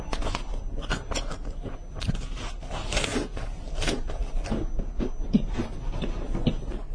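Close-miked crunching and chewing of crispy chocolate-coated stick snacks, a dense run of sharp crunches.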